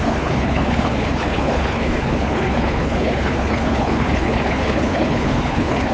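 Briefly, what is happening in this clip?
Steady low rumble and hum of a diesel railcar idling at the platform, unchanging throughout.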